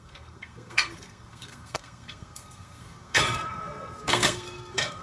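Metal clanks and knocks on a ladder at a roof edge. The loudest hit, about three seconds in, rings on briefly, with a few lighter knocks before it and another clank near the end.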